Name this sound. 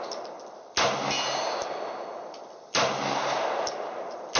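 pistol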